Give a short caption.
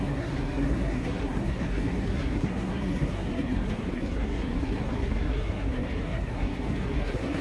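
White 8900 combine's diesel engine running steadily while the combine is driven, its pitch shifting slightly now and then.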